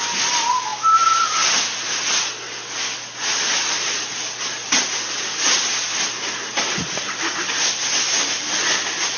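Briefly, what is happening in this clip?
Black plastic trash bag rustling and crinkling as it is shaken open, bunched and pulled on as a poncho.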